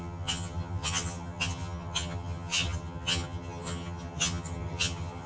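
Footsteps on a paved trail, a regular walking pace of about two crisp steps a second, over a steady low rumble on the microphone.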